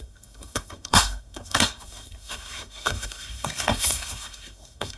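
Sharp plastic clicks and knocks from a 4K Blu-ray keep case being handled: three crisp clicks in the first two seconds, softer taps about three to four seconds in, then light rustling.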